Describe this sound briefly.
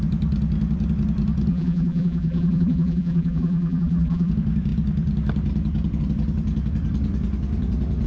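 An ATV engine running steadily at an even speed, with little change in revs.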